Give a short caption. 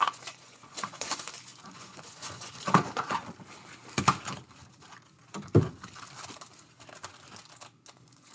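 A cardboard trading-card hobby box being opened and its foil-wrapped packs handled: quiet, irregular rustling and crinkling with scattered light taps and scrapes.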